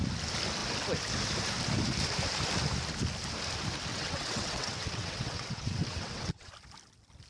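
Strong wind buffeting the microphone over choppy water lapping at a stony shore. The noise drops off suddenly about six seconds in, leaving fainter wind and water.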